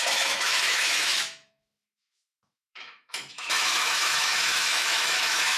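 Cordless impact wrench running the bumper mounting bolts in, in two bursts: one of about a second and a half near the start, and a longer one of about three seconds later on, each with short trigger blips just before.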